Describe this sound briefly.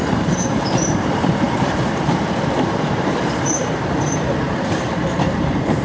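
Class 156 Sprinter diesel multiple unit rolling slowly over pointwork, its underfloor diesel engine rumbling, with several brief high wheel squeals and a few sharp clicks over rail joints.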